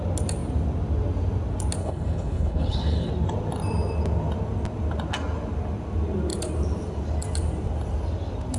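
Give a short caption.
Computer mouse clicking: about a dozen scattered single clicks, some in quick pairs, over a faint low hum.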